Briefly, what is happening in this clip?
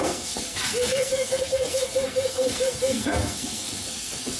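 Water spraying hard from a hose onto the concrete floor and walls of a pig pen, a steady hiss, with pigs jostling and a few sudden squeals or knocks.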